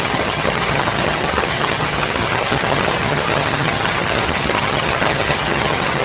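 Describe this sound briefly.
Heavy rain falling steadily on a river and its grassy bank, with a few sharper drop ticks scattered through it.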